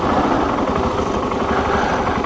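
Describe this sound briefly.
Motorcycle engine running as the bike rolls along at low speed.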